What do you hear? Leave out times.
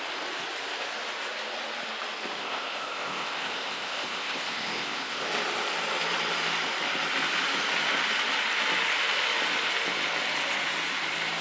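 Hornby OO gauge model trains running on the layout's track: a steady rush of metal wheels on rail and small electric motors.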